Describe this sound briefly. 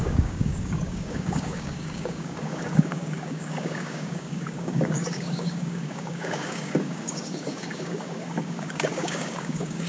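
Water lapping against a plastic fishing kayak's hull.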